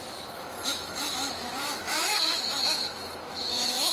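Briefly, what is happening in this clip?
Nitro glow engine of a 1/8-scale RC buggy revving up and down repeatedly as it drives laps on a track, during its break-in run.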